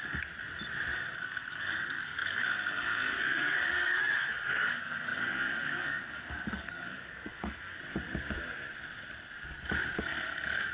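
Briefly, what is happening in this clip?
Dirt bike engines revving up and down unevenly as riders work their bikes up a steep rocky climb, under a steady high-pitched hum.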